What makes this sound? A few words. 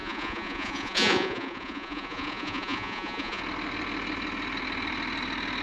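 excavator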